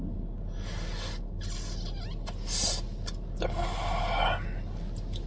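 A man smoking a cigarette: a quick hissing drag in about three seconds in, then a breathy exhale of smoke lasting about a second, over a low steady hum.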